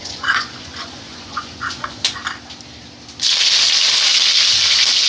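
Whole spices (cardamom, cinnamon, mace) crackling lightly in hot oil in a wok, then a loud sizzle about three seconds in as bay leaves go into the hot oil.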